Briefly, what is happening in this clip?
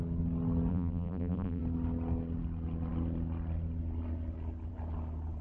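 Valmet L-70 Vinka's four-cylinder piston engine and propeller droning overhead through aerobatic manoeuvres.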